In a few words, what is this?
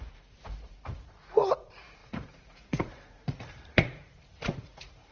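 footsteps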